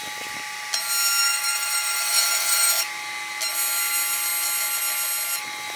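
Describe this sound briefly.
AC TIG welding arc on dirty cast aluminium, a high-pitched buzzing whine with the AC frequency set high.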